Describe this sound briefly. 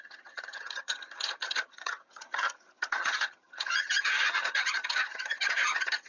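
Plastic bottle being pulled through a blade on a homemade wooden-block cutter and sliced into a long continuous strip: scratchy plastic scraping in uneven spurts with short pauses between pulls.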